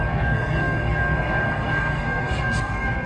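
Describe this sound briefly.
A steady hum of several high, unchanging tones over a low rumble.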